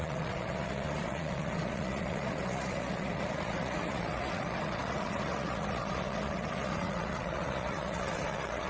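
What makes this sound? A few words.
truck engine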